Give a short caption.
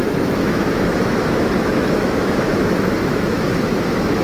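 Steady rush of river water pouring over a low concrete weir.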